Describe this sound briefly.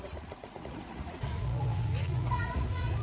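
A motor vehicle's engine running close by.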